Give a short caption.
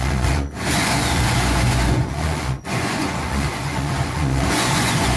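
Cordless drill driving a hole saw up through a bus's sheet-metal roof at a pilot hole.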